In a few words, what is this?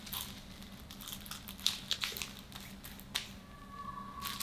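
plastic crinkling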